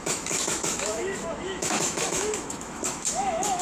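Paintball markers firing: sharp pops come in uneven clusters of several shots, with faint shouting from other players far off between them.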